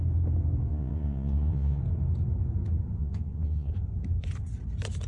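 Tarot cards being handled on a cloth-covered table: a few soft clicks and slides, clustered just before the end, as cards are drawn and turned over. A steady low hum runs underneath.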